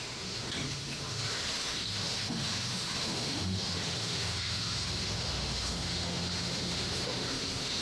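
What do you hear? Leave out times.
Sweetened dried fish slices frying in hot oil in a stainless steel wok, sizzling, while a metal spatula clicks against the wok several times.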